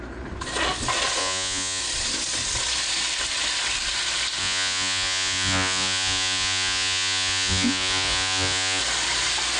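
Seafood sizzling in hot oil in a frying pan, the hiss starting abruptly just under a second in as it goes into the pan, then running steadily. A few faint knocks sound over it.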